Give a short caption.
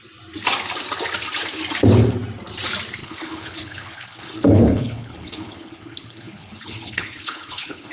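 Tap water running and splashing into a sink basin as canister filter parts are rinsed, with about five loud thumps from the plastic filter parts being handled in the basin.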